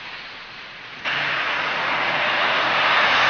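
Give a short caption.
Road traffic passing on a wet road.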